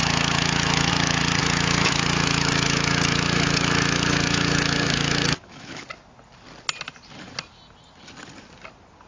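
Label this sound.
tiller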